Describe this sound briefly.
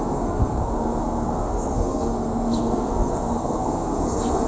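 Outdoor ambience by a river.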